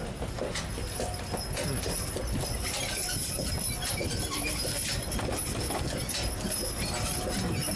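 Hooves of a pair of Belgian draft horses clip-clopping on the road as they pull a trolley.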